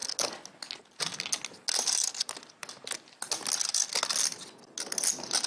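Poker chips clicking against each other as a seated player handles his stacks at the table: short runs of rapid clicks with brief pauses between them.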